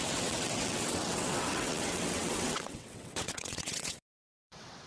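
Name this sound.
stream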